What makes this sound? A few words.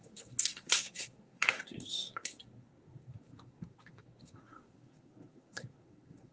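foil wrapper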